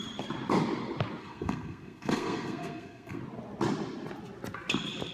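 Tennis rally on an indoor hard court: sharp pops of a ball struck by rackets and bouncing on the court, about every second and a half and echoing in the hall. The loudest hit comes a little under two and a half seconds in.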